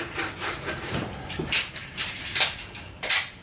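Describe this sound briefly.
Ammunition and shooting gear being handled on a wooden range bench.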